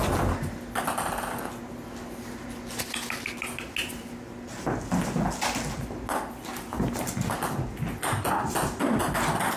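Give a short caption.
Ping pong balls bouncing on a hardwood floor, several runs of quick bounces that speed up and die away, with louder single knocks in between.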